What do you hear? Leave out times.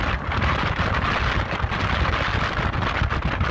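Motorboat running at high speed: a steady rushing noise with a low rumble underneath.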